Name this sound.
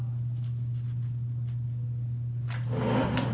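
medical wrapping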